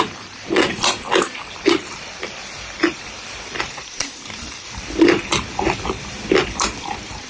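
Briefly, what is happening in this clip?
Close-miked mouth sounds of eating spicy papaya salad, fresh acacia pennata shoots and breaded fried chicken: irregular wet chewing, lip smacks and sharp crisp crunches.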